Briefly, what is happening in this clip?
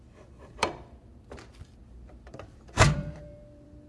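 Half a dozen sharp knocks and clacks at uneven intervals, with quiet between them.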